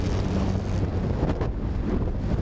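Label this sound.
wind noise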